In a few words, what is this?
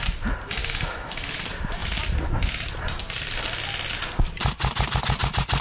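airsoft gun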